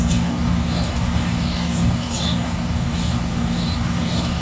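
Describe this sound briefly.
Newly hatched budgerigar chicks peeping in the nest box.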